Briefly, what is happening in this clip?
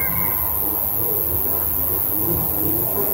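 Honeybees buzzing in flight, a faint hum that wavers in pitch.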